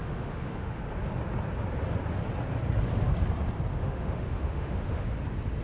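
Boeing 787-8 Dreamliner's twin jet engines at takeoff power, a steady low rumble as the airliner climbs away just after liftoff, with wind buffeting the microphone.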